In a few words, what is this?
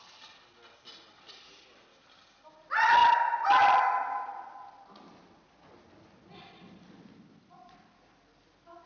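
dog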